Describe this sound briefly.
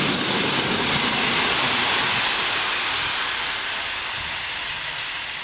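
TEP70BS diesel locomotive with its V16 diesel engine hauling a passenger train past at speed: it grows louder as it approaches.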